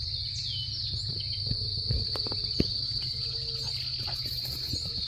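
Steady, high-pitched insect trill running on without a break, with a bird giving short falling chirps now and then over it.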